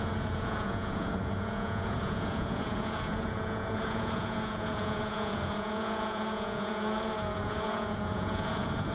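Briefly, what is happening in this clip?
DJI Phantom quadcopter's propellers and motors buzzing steadily in flight, heard from a camera on board. The pitch wavers slightly as the motors adjust, over a low rumble of wind buffeting.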